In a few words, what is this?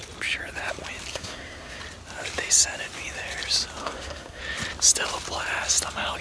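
whispering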